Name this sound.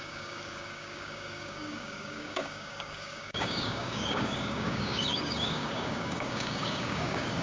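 toy motor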